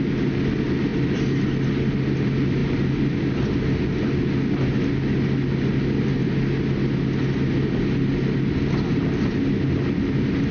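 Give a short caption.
Steady low cabin drone inside a Boeing 787-8 airliner taxiing, its GEnx-1B engines at low taxi power. There is an even low hum with a steady deeper tone under it, and no change in power.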